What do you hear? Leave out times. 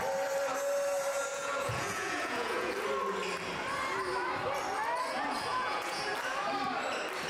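Basketball dribbled on a hardwood gym floor, with voices from players and spectators, echoing in a large hall.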